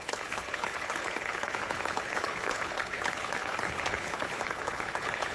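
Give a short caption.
A concert audience applauding.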